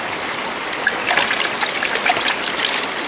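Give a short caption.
River water flowing steadily past the bank.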